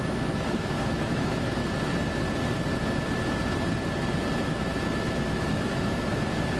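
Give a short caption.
Helicopter in steady flight heard from inside the cabin: a constant engine and rotor drone with a steady high whine above it.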